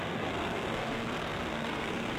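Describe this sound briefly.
Steady rushing noise of wind and spinning propeller picked up by a camera riding on a flying radio-controlled Zivko Edge 540 model plane, with a faint low motor hum that comes and goes.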